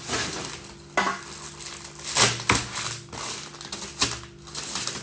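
Plastic packaging crinkling and rustling as it is handled and opened, in irregular crackles with a few sharper ones about halfway through and near the end.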